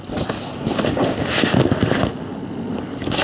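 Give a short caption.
Paper instruction manual being handled and its pages turned.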